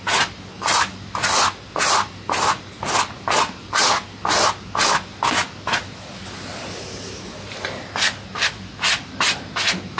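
Paintbrush scrubbing on canvas in quick, even strokes, about two a second, with a short pause a little past the middle before the strokes start again.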